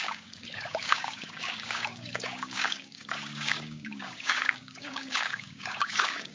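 Water splashing and sloshing as a hand swishes muddy water through the bed of a plastic toy dump truck, in quick irregular splashes.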